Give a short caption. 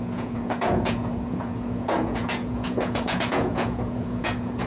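Raindrops hitting the studio roof.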